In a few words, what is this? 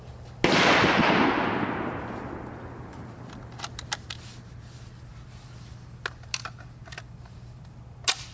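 shotgun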